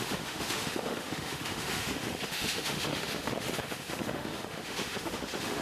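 Loud, steady running noise of a passenger coach behind a Baldwin 2-8-0 Consolidation steam locomotive: wheels rumbling and rattling over the rails with a stream of small irregular knocks.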